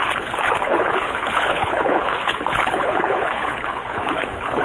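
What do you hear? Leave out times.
Stream water running, a steady rush with uneven swells of splashing and gurgling.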